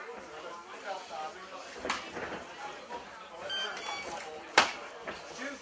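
Voices of cornermen and spectators calling out around a fight cage, with two sharp smacks, the louder one near the end.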